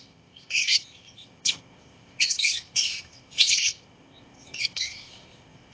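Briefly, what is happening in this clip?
Rosy-faced lovebirds chirping: short, sharp, high-pitched chirps in irregular clusters.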